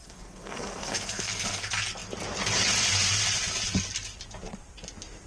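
Crushed biochar pouring out of a plastic tub into a barrel of urine, the small chunks rattling and clinking as they slide and land, in two rushes around the middle, the second louder.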